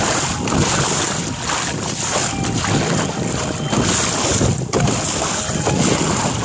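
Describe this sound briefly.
Water rushing and splashing along the bow of a small melonseed sailing skiff under way, with wind buffeting the microphone. The noise is steady and surges up and down in loudness.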